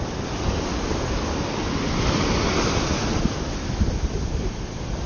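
Ocean surf washing up the beach. One wave runs in loudest about halfway through, and wind rumbles on the microphone.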